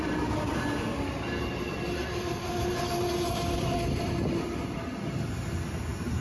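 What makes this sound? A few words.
train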